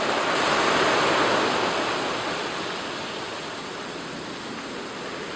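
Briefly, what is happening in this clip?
Surf on a stony beach: waves break and wash up over the rocks in slow swells.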